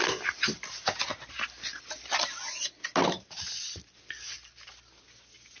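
Handling noise from a padded mailer envelope being taken out of a cardboard box and laid down: short rustles and crackles, with louder knocks near the start and about three seconds in.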